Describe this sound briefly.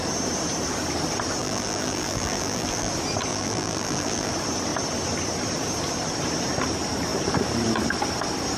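A steady, high-pitched insect chorus of tropical forest, with a few sharp clicks and ticks scattered through it.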